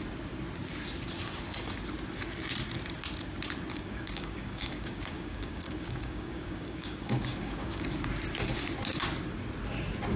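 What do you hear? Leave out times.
Sheet of origami paper being folded and creased by hand: irregular crinkling and rustling with sharp crackles as the folds are pressed flat.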